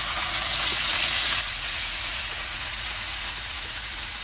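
Chunks of raw mutton sizzling as they are dropped into hot oil in a frying pan. The sizzle is loudest for the first second and a half, then settles to a slightly lower steady hiss.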